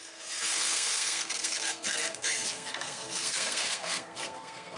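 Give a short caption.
Styrofoam packing lid rubbing and scraping against the foam base as it is pried loose and lifted off, in uneven swells.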